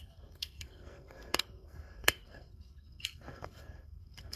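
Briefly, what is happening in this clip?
Fencing pliers working barbed wire: an irregular scatter of sharp metallic clicks and scrapes as the wire is gripped, bent and wrapped around itself. A low wind rumble sits on the microphone underneath.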